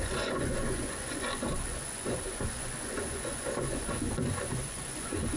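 Irregular light knocks and taps from people handling gear on a small fishing boat, over a low rumble.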